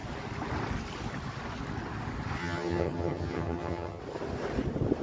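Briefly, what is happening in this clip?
Wind buffeting the microphone and choppy water rushing past a small boat under way.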